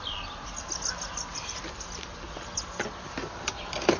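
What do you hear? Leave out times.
Small birds chirping in quick high calls over a faint low background rumble.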